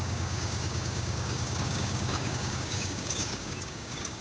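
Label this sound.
truck engine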